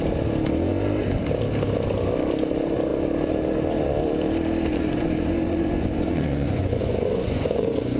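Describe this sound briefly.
Dirt bike engine running while riding over gravel, holding a fairly even pitch with several dips and rises as the throttle is eased off and opened again.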